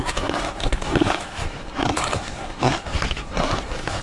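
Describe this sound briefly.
Mouthfuls of matcha-dusted ice being bitten and chewed, a long run of sharp crunches in quick succession.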